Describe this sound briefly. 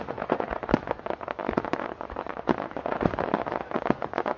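Starmine fireworks barrage: many shells bursting in quick, irregular succession, sharp bangs and pops over a continuous dense din.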